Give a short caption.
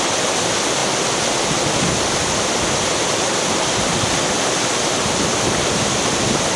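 Waterfall pouring: a steady, unbroken rush of falling water.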